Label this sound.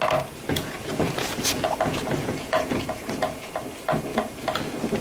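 screwdriver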